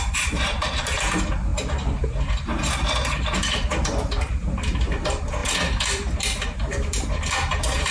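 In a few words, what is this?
Allen key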